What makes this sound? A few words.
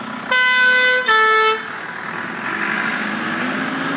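vehicle horn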